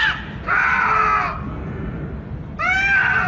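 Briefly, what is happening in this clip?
Two domestic cats yowling at each other in a standoff: a series of drawn-out, wavering cries.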